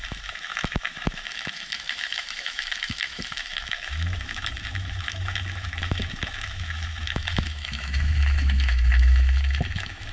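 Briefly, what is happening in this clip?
Underwater ambience of dense, irregular crackling from snapping shrimp on a rocky seabed.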